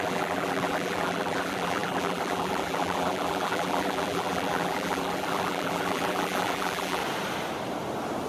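Surf washing up a sandy beach: a steady, unbroken rushing of waves and swash.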